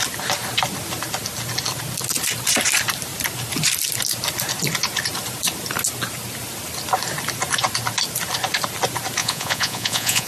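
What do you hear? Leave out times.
Close-up mukbang eating sounds: chewing and smacking on shrimp, with short clicks of chopsticks and a wooden spoon against a small bowl, coming in bursts throughout.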